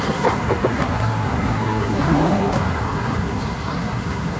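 Light knocks and rustling as a bamboo eel trap is handled, over a faint steady outdoor background with a few faint bird chirps.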